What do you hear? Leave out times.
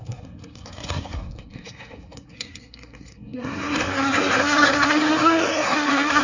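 Plastic fruit bag crinkling and rustling as it is handled.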